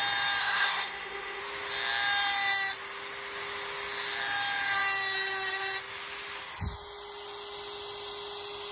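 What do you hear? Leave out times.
Dremel rotary tool with a carbide cutting bit running at a steady high whine while it grinds a sharpening choil into a steel knife blade. It cuts in short passes.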